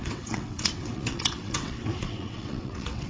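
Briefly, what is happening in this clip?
Homemade slime being stretched and pressed flat by hand on a wooden table, giving a run of irregular small clicks and pops over a low steady rumble.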